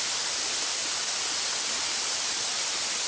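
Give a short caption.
Waterfall.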